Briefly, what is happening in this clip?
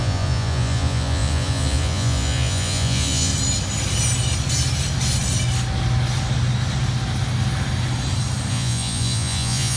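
Norfolk Southern freight train passing close by: diesel locomotives running and growing louder as they arrive.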